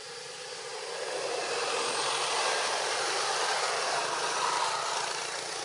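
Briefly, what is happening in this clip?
Outdoor background ambience.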